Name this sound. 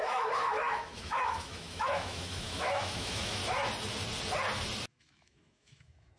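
dog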